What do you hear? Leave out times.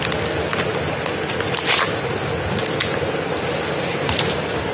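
Small clicks, taps and scrapes from a fidget spinner and its box being handled on a wooden table.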